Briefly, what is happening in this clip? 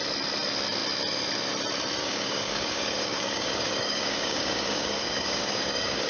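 Small electric food processor running, blending a liquid mayonnaise dressing.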